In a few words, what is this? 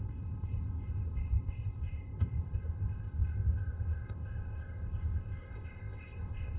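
train horn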